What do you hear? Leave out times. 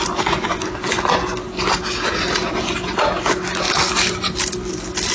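Cardboard phone box and plastic wrapping handled during an unboxing: the box slides open, packaging rustles and crinkles, and small clicks and taps come in irregular clusters.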